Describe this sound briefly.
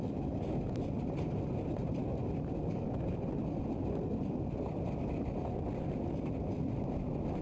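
Steady rumble of a narrow-gauge train's wheels rolling along the track, heard while riding on its wagons, with a few faint clicks.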